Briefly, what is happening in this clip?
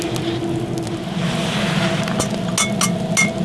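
Metal cookware and utensils clinking, with sharp ringing clinks.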